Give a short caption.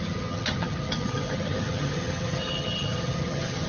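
HP LaserJet M1005 MFP running a copy job, its drive gear train giving a steady mechanical whir with a fixed tone.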